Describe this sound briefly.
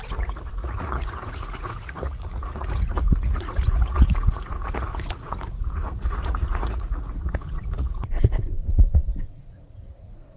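A paddle dipping and pulling through the water, stroke after stroke, with splashing and dripping over a low rumble of water close to the board.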